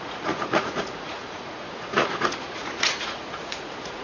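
A pen marking pattern paper along a ruler: a few short, faint scratchy strokes.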